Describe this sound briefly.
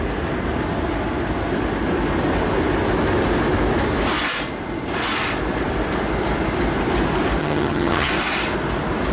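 2M62U twin-section diesel locomotive rolling slowly past with its two-stroke 14D40 diesel engines running: a loud, steady engine rumble. About ten short hisses cut through at uneven intervals.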